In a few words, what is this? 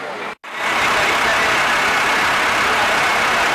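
fire engine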